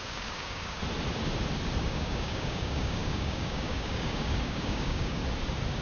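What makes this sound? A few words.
waterfall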